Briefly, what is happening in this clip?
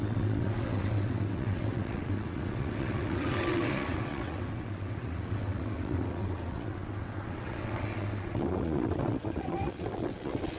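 Car engine and road noise heard from inside the cabin while driving, a steady low hum.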